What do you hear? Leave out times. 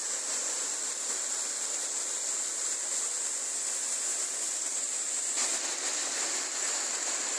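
Small mountain waterfall and stream cascading over rocks: a steady rush of water.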